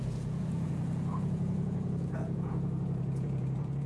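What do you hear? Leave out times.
Nissan 300ZX's V6 engine idling steadily with an even pulse. The owners say the car still has a misfire.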